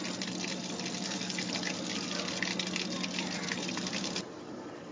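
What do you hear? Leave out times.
Steady rushing noise like running water, under a low steady hum.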